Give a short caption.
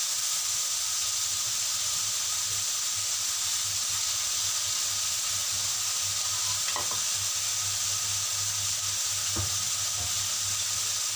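Beef and cucumber frying in a stainless steel wok: a steady sizzle, with a few faint clicks along the way.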